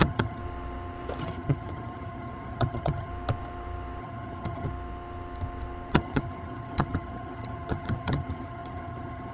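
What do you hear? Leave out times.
Typing on a computer keyboard.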